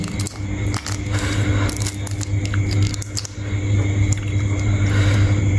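A person chewing shrimp close to the microphone: wet, squishy mouth sounds with scattered small crackles, over a steady low hum.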